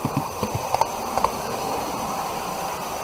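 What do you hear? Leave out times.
HO-scale model train running on track: a faint steady buzz.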